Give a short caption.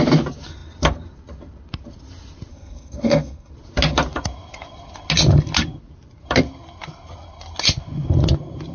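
Repeated sharp clicks of a piezo utility lighter, with a few heavier knocks of handling, as a gas stove burner is lit.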